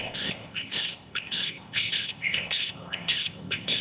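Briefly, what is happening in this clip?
Long-tailed shrike (cendet) singing.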